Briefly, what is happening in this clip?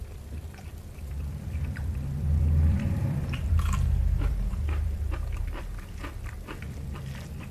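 Close-miked chewing of a mouthful of rice and fish curry, with many short wet mouth clicks and smacks.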